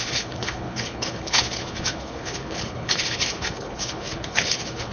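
Soft, irregular crinkling and rustling of a crumpled paper flower made of thin book paper as a small ink pad is dabbed and pressed into its petals.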